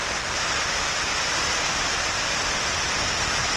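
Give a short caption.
A model jet's factory turbojet of 8 kg thrust running at steady power in flight, heard from a camera mounted on the airframe just ahead of the exhaust: a loud, even rushing noise with a strong high hiss and airflow over the microphone.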